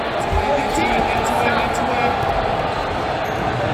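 Hall ambience of a busy wrestling gym: voices of spectators and coaches, with low thuds of bodies and knees hitting the foam mat as the wrestlers scramble.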